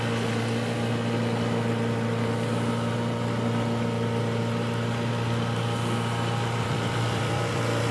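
Small outboard motor pushing a sailboat at a steady cruising speed: an even, unchanging drone.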